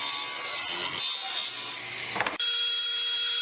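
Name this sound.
table saw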